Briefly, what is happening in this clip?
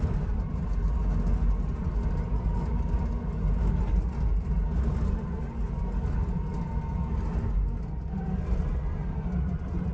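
Skid steer loader's engine running steadily under way, heard from inside the cab, with the machine rattling over rough ground.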